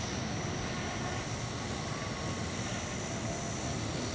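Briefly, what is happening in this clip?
Radio-controlled tricopter's electric motors and propellers whining as it flies overhead, the pitch sliding up and down as it turns and changes throttle, mixed with wind noise on the microphone.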